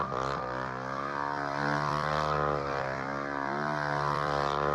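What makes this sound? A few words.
motorcycle engine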